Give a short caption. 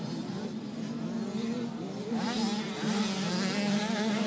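Small two-stroke motocross bikes racing, engines revving up and down as they ride the track.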